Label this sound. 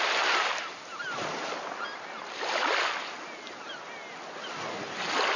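ocean waves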